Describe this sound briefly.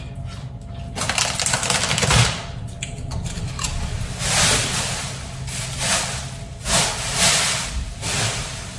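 Kitchen handling noises during cooking: irregular clicks, clatter and rustling.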